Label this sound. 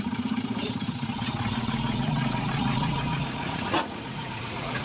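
truck engine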